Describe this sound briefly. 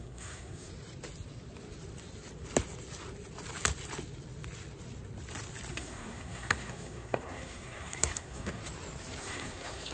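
Wild greens being picked by hand on a forest floor: scattered sharp snaps of stems breaking, about five in all at irregular gaps, over soft rustling of leaves and dry leaf litter.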